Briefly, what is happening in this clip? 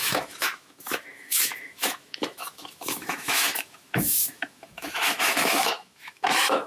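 Stiff cardboard gift boxes and envelopes being handled, shuffled and slid against each other, and a drawer-style box pulled open: irregular rustles, scrapes and light knocks.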